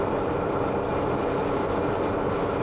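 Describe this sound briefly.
City bus interior while riding: a steady drone from the drivetrain and tyres, carrying a hum of several steady tones, with scattered light clicks and rattles from the cabin.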